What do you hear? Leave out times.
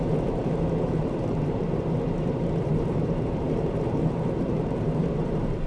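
Steady road noise of a car cruising on an expressway: a loud, even drone of tyres on asphalt with a low engine hum.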